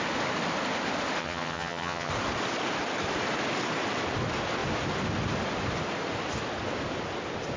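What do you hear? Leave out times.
River rapids.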